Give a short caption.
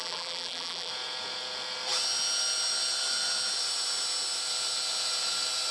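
Cordless drill running steadily as it drills a hole.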